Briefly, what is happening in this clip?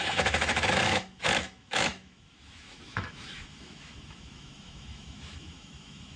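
Cordless impact driver hammering in short bursts as it tightens the recoil starter's mounting bolts on a Kohler XT6.5 mower engine. There are about seven runs.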